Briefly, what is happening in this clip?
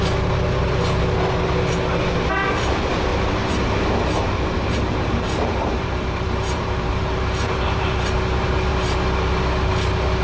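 Kanto Railway 2400-series diesel railcar running through the station close alongside, with a steady diesel engine drone and rumble and regular clicking of wheels over rail joints.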